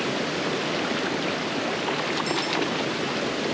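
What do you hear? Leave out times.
Creek water rushing over rocks in a shallow riffle, a steady close rush.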